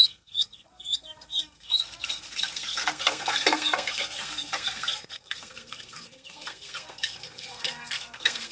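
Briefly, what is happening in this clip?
Domestic ducklings peeping.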